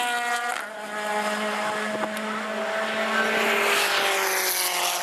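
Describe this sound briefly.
Radical SR3 race car's motorcycle-derived four-cylinder engine at high revs passing on the track.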